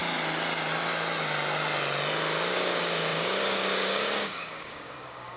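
Pro Stock pulling tractor's turbocharged diesel engine running flat out while dragging the weight sled, a loud steady drone. About four seconds in it cuts off abruptly as the throttle comes off at the end of the pull, leaving a much quieter low engine hum.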